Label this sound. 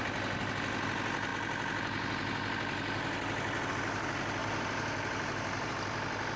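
tractor engine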